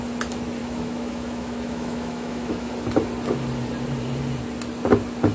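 Steady electric hum of a room appliance such as a fan or air conditioner, with a few light knocks and rustles as a pair of sneakers is handled, the loudest near the end.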